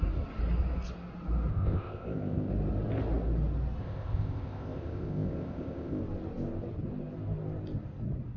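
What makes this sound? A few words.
car engine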